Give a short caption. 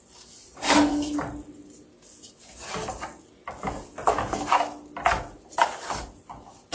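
Wooden spatula stirring rice vermicelli in a large stainless-steel pot: irregular scrapes and knocks of wood against the metal.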